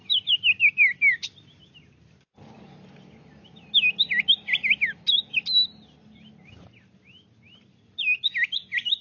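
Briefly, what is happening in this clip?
Common iora (cipoh) singing.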